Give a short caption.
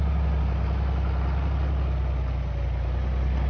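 John Deere 4620 tractor's six-cylinder turbocharged diesel running through its upright exhaust stack, pulling under load as the tractor drives off and puffing smoke.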